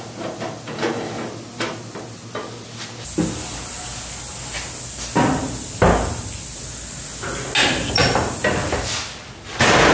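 Metal and glass door of a smoker cabinet being shut and handled: light clicks at first, then heavier knocks, and a loud bang near the end.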